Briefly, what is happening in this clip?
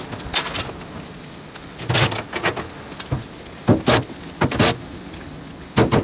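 Irregular clanks, knocks and rattles of a clothes dryer's sheet-metal cabinet as it is taken apart.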